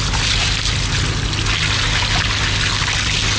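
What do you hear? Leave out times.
Running water pouring and splashing over a cut marlin loin as gloved hands rub and rinse it, the splashing swelling and easing. A steady low hum runs underneath.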